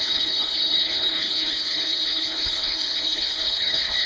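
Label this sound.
pressure washer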